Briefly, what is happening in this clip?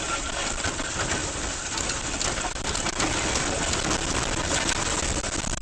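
Steady loud rushing noise of wind buffeting the microphone while sleds are towed fast over snow, with a towing vehicle's engine running underneath.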